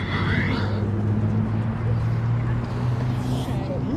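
A low, steady engine drone, its pitch stepping up slightly about a second in and again near the middle, with a brief hiss at the very start.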